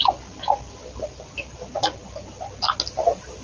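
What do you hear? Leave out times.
Close-miked eating.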